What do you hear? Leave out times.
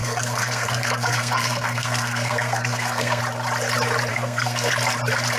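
Arno Lavete Intense Delicate semiautomatic top-load washer in its final agitation, churning a duvet and blanket in water: a steady rush of swirling water over the constant low hum of the machine's motor.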